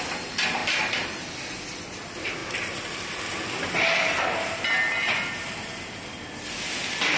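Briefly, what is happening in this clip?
Steady din of a steel-fabrication workshop, broken by scattered sharp metal clanks and knocks, like steel parts and hammers striking steel beams.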